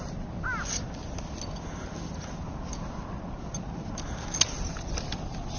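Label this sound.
crow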